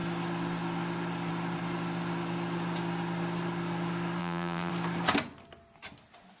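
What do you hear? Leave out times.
Microwave oven running with a steady hum and hiss while heating a dead vacuum tube.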